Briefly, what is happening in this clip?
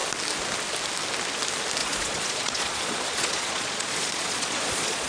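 Forest fire burning.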